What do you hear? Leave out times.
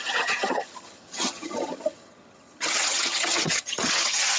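Card-box packaging being torn open and crushed: loud crackling and crunching of plastic wrap and cardboard in three long spells, with short pauses between them.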